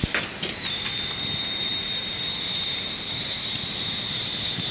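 A steady, high-pitched insect buzz that starts about a second in and holds one even pitch, after a couple of short clicks near the start.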